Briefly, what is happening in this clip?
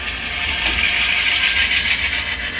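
Model freight train running slowly, its boxcars rolling along the track with a faint, steady rolling whir that swells a little early on.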